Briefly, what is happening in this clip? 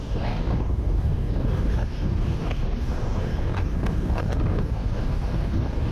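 Wind buffeting the microphone of a motorcycle riding at highway speed: a loud, steady low rumble.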